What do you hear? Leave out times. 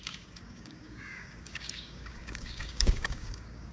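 A flock of common mynas calling, with many short, harsh chirps and squawks that overlap in quick succession.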